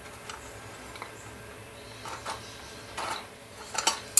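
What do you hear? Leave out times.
Light plastic clicks and rattles from a 1/35 scale model tank's individual plastic track links and road wheels being pushed round by hand; the track works. The clicks come irregularly.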